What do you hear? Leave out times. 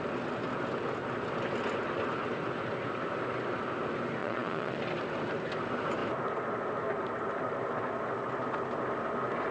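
Steady engine and road noise of a moving vehicle, heard from inside the vehicle as it drives along.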